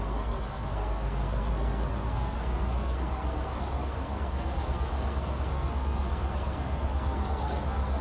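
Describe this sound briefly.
Diesel locomotive rumbling steadily.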